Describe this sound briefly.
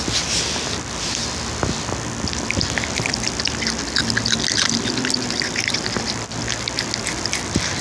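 A cat chewing a piece of raw cucumber from a hand: a faint run of small, quick clicks and crunches.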